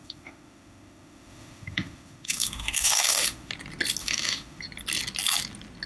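Someone biting into a deep-fried spring roll, its crisp wrapper giving a loud crunch about three seconds in, followed by a few shorter crunches of chewing.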